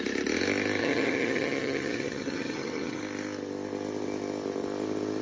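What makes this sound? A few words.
model engine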